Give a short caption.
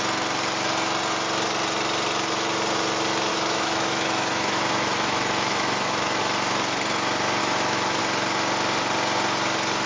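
Snapper riding mower's 14.5 hp Briggs & Stratton engine starting up.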